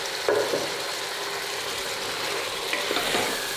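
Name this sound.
sizzling food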